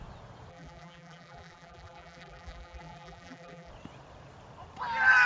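Low, steady outdoor rumble, then near the end a sudden loud shout from cricket players on the field, falling in pitch.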